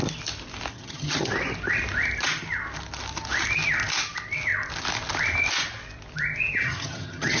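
Scissors snipping and black plastic packaging being cut, torn and crinkled by hand, with a few sharp snaps. Behind it, a high whistle-like tone rises and falls, repeating about once a second from about one and a half seconds in.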